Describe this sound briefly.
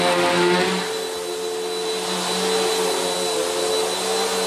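Vacuum cleaner running steadily with a constant motor whine, its airflow rushing louder and softer as the nozzle is worked back and forth over carpet. A few sharp clicks come as dried beans are sucked up.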